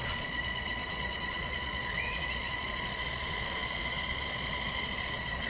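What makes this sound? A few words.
insect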